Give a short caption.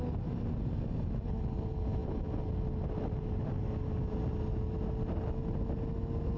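A 1992 Honda CBR250RR's 250 cc inline-four with an aftermarket Musarri exhaust, heard from the rider's chest while riding, with wind rushing over the microphone.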